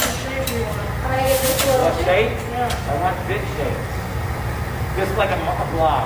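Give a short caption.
Steady low roar of glassblowing furnaces and a glory hole running.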